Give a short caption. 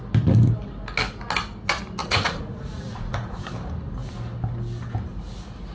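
Irregular sharp clicks and knocks of hands handling parts around the exposed carburetor and throttle linkage of a Stihl 440 chainsaw.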